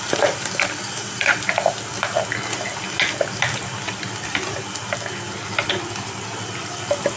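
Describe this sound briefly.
Spatula stirring and scraping thick dry red chilli paste into fried garlic and ginger in a frying pan.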